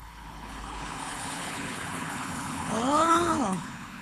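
Steady low street rumble from outside an open window. Near the end comes one drawn-out whine that rises and then falls in pitch, lasting under a second.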